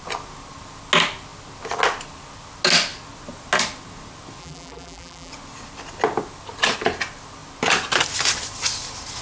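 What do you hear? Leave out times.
Wooden rubber stamps and plastic ink pads being picked up and set down: irregular light clicks and knocks, some in quick clusters, with quiet gaps between.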